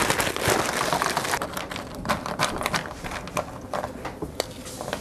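Plastic bag crinkling and sliced strawberries clattering onto stainless-steel trays, then being pushed around and spread by hand, with many small irregular clicks and rustles.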